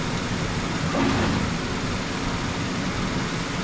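Steady low hum and hiss of room background noise, with one brief soft sound about a second in.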